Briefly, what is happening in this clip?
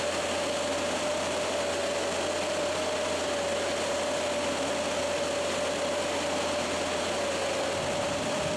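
Tractor-mounted oscillating fan sprayer at work: engine and fans running steadily, a loud even rush of air and spray with a constant mid-pitched whine.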